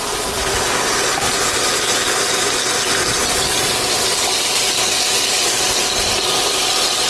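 Ground-beef patties sizzling steadily in hot oil in a skillet, just after going into the pan.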